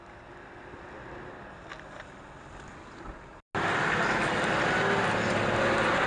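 Nissan Patrol 4x4 engine running faintly at a distance as the vehicle creeps down a steep grassy slope. After a brief silent gap about three and a half seconds in, the engine and tyre noise become much louder and close as it drives across grass.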